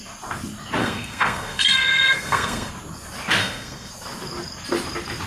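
A goat bleats once, a high call lasting about half a second, about one and a half seconds in, during a difficult kidding (dystocia) being helped along by hand. A few short scuffing handling noises come before and after it.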